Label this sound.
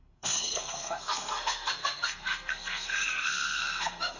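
laughter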